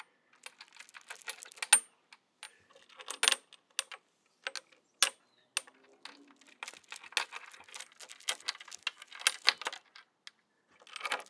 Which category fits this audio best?
Sound effects > Other mechanisms, engines, machines